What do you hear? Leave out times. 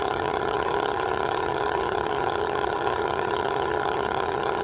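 Wheeler portable electric tire inflator's compressor running with a steady hum as it pumps a tire up. The pressure is still climbing toward its 40 psi preset, so the pump has not yet shut off.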